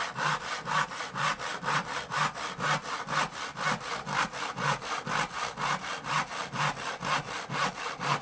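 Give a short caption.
Hand saw cutting wood in steady, rhythmic back-and-forth strokes, each stroke a rasping scrape of the teeth through the grain.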